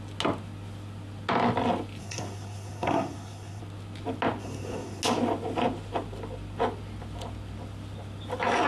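Hands twisting and working the end of an Ethernet patch cable and its plastic RJ45 plug to break its wires: irregular rubbing, scraping and sharp plastic clicks, the loudest click about one and a half seconds in and a quick flurry of rubbing near the end.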